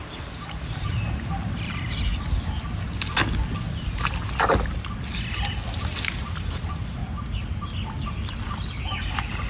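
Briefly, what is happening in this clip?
Bare hands digging into an eel burrow in wet mud: squelching and splashing.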